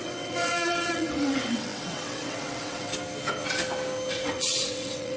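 CNC wood lathe running: a steady motor whine while the router-spindle cutter shapes a turning wooden dowel, with short bursts of cutting noise, the loudest near the end. About half a second in, one tone of the whine drops in pitch.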